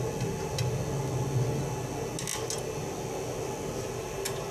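Sharp little metallic clicks as a hex key works the grub screws on the Z-axis coupling of a Creality CR-10S 3D printer: one about half a second in, a quick cluster of three about two seconds in, another near the end. Under them runs the steady hum of the powered-on printer.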